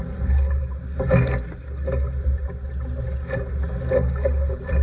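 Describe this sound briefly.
Water rushing and spray splashing along the hull of a traditional Marshallese outrigger sailing canoe (proa) moving fast through chop, with wind buffeting the microphone.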